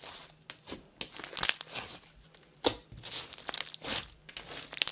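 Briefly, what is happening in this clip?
Hands kneading, folding and stretching slime, with makeup and glitter being mixed into clear slime.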